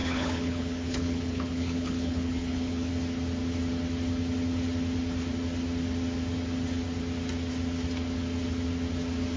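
Shop heater running with a steady, even hum. A few faint clicks come from hands working at the carburetor.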